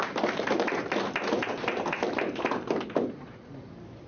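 A small audience clapping, dense at first and dying away about three seconds in.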